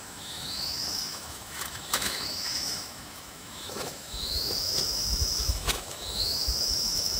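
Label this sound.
animal call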